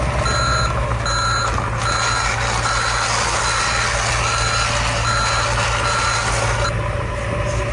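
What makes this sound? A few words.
toy backhoe loader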